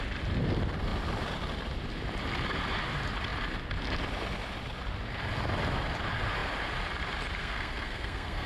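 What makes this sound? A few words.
skiing wind noise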